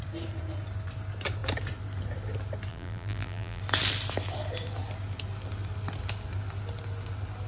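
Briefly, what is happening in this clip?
Quail eggs frying in a small pan on a gas stove: a steady sizzle with scattered crackling pops.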